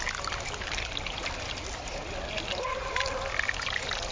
Ontario Place, Lake Shore Blvd W, Toronto, ON, Canada - Whispering ice
Big patches of ice floating on light waves, recorded on the pier of Ontario Place marina. Tascam DR05, EM172 mics